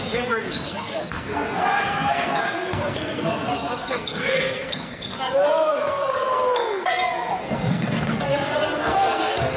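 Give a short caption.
Basketball dribbled on a gym's hardwood floor during a game, with players' and spectators' voices echoing through the hall.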